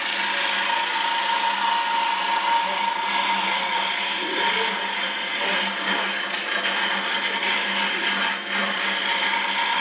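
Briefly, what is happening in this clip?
Small hand tool cutting along a spiral on a wooden spindle held still in the lathe: a continuous scraping that raises shavings, with a steady hum beneath.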